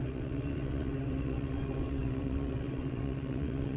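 Steady low mechanical hum with several even, unchanging tones.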